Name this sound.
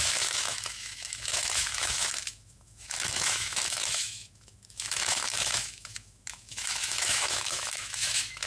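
plastic bag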